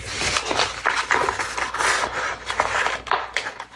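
Paper sticker sheet rustling and crinkling as fingertips bend it and pick at a sticker's edge to peel it off, with several sharp little clicks, the sharpest about three seconds in.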